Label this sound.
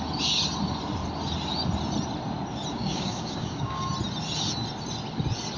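bus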